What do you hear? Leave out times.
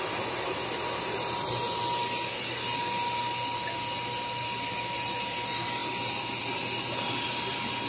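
Pure sine wave 2000 W 12 V inverter running under load: a steady fan-like whir with a thin, steady high whine over it.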